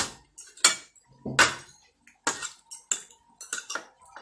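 Metal forks and spoons clinking and scraping against ceramic plates: a string of sharp clatters, irregular and roughly one every half second to a second.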